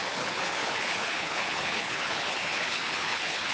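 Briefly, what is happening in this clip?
A steam-hauled train of passenger carriages running past at speed, a steady rush of wheels on rail.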